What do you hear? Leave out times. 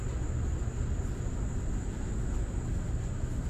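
Outdoor ambience: insects trilling in one steady, even high band over a constant low rumble.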